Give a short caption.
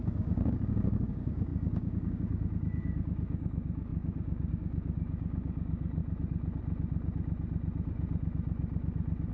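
Triumph Scrambler 1200 XC's 1200 cc parallel-twin engine, heard from the rider's seat. It runs steadily at low revs.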